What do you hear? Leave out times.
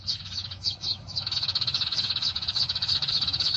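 A flock of small birds chirping in a dense, continuous chatter.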